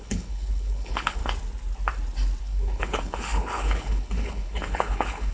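Pen writing on a sheet of paper held in the hand: a run of short scratchy strokes and light taps, irregular, with pauses between them.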